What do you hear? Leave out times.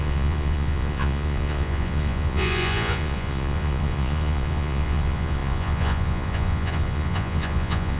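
Steady low street-traffic rumble.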